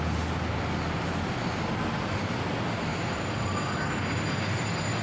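Steady background rumble and hiss of room ambience, with a low hum that stops about one and a half seconds in.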